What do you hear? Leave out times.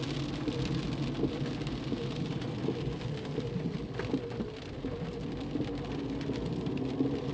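Car driving in heavy rain, heard from inside: steady engine and tyre noise on the wet road with rain ticking on the body and windscreen.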